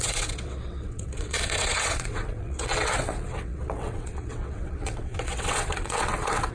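Thick pomelo rind being pulled away from the fruit by hand: rough tearing and crackling of the spongy pith, in several separate pulls.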